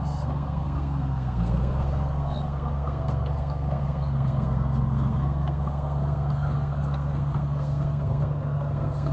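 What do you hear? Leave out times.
Heavy diesel engine of earthmoving equipment running steadily.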